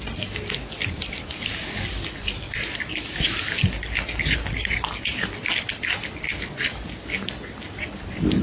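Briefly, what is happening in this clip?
A cat eating soft food from a plate: faint, quick, irregular chewing and lip-smacking clicks.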